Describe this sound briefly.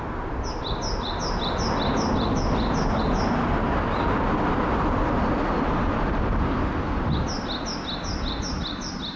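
A songbird calling in three runs of about seven quick, evenly spaced high chirps.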